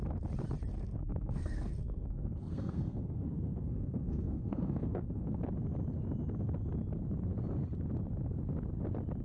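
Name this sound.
wind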